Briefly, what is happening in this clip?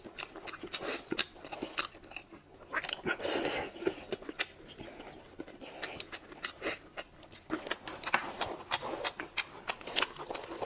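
Close-miked eating sounds.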